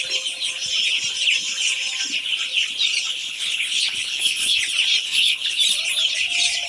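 A large flock of week-old chicks peeping continuously, a dense high-pitched chorus of overlapping chirps.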